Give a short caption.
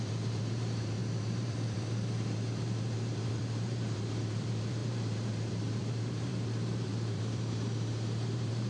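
Light aircraft's piston engine and propeller droning steadily in cruise, heard inside the cabin as a constant low hum under a wash of noise.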